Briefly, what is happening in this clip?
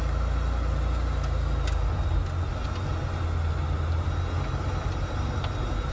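Air-cooled Porsche 911 flat-six engine and road noise heard from inside the cabin while driving.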